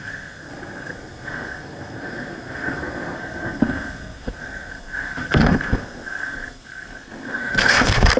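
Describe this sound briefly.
Scuffs, knocks and scrapes of a climber's hands and feet on limestone rock and brush, recorded by a body-worn action camera.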